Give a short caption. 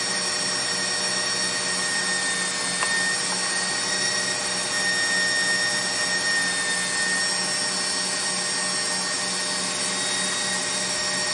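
KitchenAid stand mixer motor running steadily, driving the Gourmet Pasta Press attachment as it extrudes spaghetti: an even electric-motor hum with a constant high whine.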